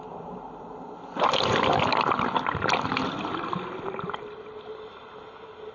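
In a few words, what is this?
ocean wave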